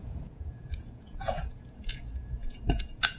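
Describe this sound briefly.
Thick, sticky tapioca-starch paste sliding and plopping out of a bowl into a ceramic plate. It makes a string of scattered sharp wet clicks and smacks.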